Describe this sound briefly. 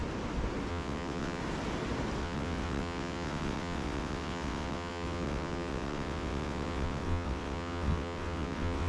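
Steady rush of a wide river running high and fast over rapids.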